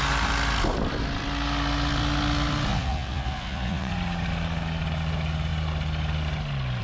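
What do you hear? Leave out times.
Light aircraft's engine and propeller running at a steady pitch.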